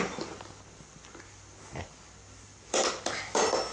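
A baby slapping the metal keys of a toy xylophone by hand: a mostly quiet stretch, then a few sharp taps with brief ringing near the end.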